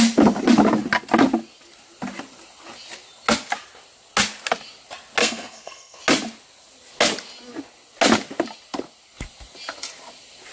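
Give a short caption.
Wood being chopped with a blade.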